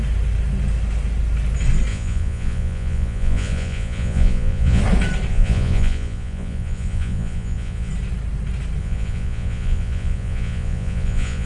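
Cabin noise of an articulated city bus driving slowly: a steady low drivetrain and road rumble with rattling and knocking from the bodywork. The rattling is loudest between about three and a half and five and a half seconds in.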